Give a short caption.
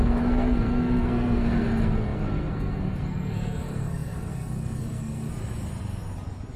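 Bajaj Pulsar RS200's single-cylinder engine running steadily under way, heard from the rider's seat.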